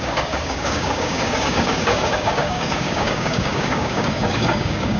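Peppercorn A1 Pacific steam locomotive 60163 Tornado passing at close range, a steady hiss and rumble of steam and wheels on the rails.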